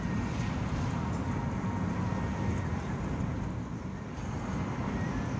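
Steady road and engine noise heard inside the cabin of a moving car, dipping briefly about three and a half seconds in.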